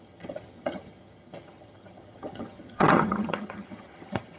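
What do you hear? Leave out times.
Irregular metallic clicks, clinks and knocks of hand tools and steel parts being handled and fitted while moped footpegs and a brake pedal are assembled.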